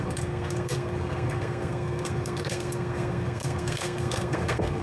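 Hands prying the top shell off a Dungeness crab: scattered sharp clicks and cracks of shell about once a second, with a faint steady hum behind.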